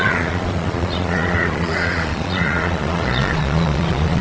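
A crow cawing faintly, about five short caws over three seconds.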